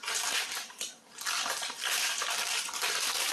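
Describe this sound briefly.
Small plastic topping packet of sesame seeds and dried seaweed flakes crinkling and rustling as it is handled and shaken, in several bursts with short pauses between them.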